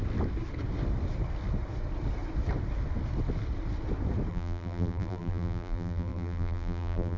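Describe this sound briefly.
Wind buffeting the camera microphone on a gravel bike ridden at about 20 km/h, over the steady rumble of tyres on a dirt and leaf-covered trail. Frequent small clicks and rattles run throughout.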